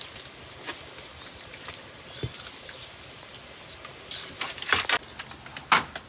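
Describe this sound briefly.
A steady high insect drone runs under irregular sharp knocks and clatter of bamboo: handling and footsteps on a slatted bamboo platform.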